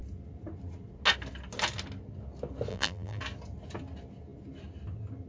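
Handling noise from a rack-mount audio effect unit being taken apart: scattered clicks and light knocks of the metal case and circuit board being moved and wires shifted inside it, the loudest knocks about a second and a half and one and a half seconds in.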